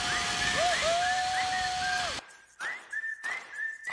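Wind rushing over the microphone on a zipline ride, cutting off suddenly about two and a half seconds in. A whistled tune runs through it with short gliding notes, and it carries on after the wind stops.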